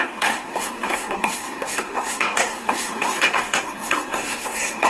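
Wooden spatula stirring spice powder into oil in a nonstick frying pan: irregular scrapes and taps against the pan, several a second, with a sharper knock near the end.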